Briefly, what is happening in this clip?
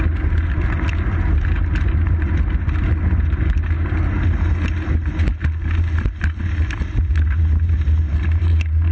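Loud, steady low rumble of wind and road vibration picked up by a GoPro Hero 2 mounted on a bicycle's seat post while riding on pavement, with scattered small knocks from bumps in the road.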